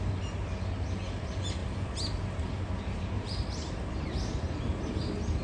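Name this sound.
bird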